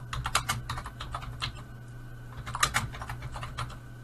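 Computer keyboard typing: a quick run of key clicks in the first second, then scattered keystrokes, over a faint low hum.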